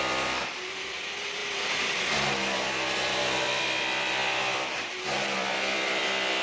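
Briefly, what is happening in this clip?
Electric power tool running under load, its motor pitch wavering.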